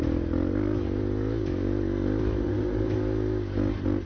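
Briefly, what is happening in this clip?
Honda CRF150L dirt bike's single-cylinder engine running as it is ridden slowly along a rough trail, its pitch rising and falling with the throttle. Rattles and knocks come from the bike jolting over bumps throughout.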